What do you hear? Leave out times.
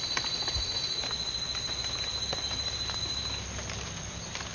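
Strawberry poison dart frogs calling.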